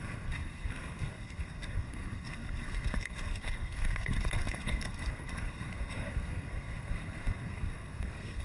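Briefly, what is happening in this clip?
Wind buffeting and rumble on a chest-mounted GoPro action camera's microphone as a bicycle is ridden fast on a paved path, with frequent small knocks and rattles from bumps.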